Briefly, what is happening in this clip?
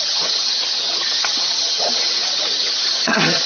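A steady high-pitched drone of insects in the trees, with voices of people talking a few times over it.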